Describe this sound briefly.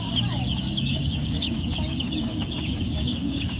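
A large flock of young chicks peeping all at once: a dense, continuous chorus of high, short chirps.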